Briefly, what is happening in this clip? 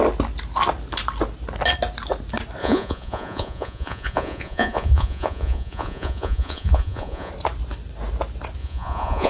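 Close-miked chewing and wet mouth clicks of someone eating rice cake dumpling soup from a wooden spoon.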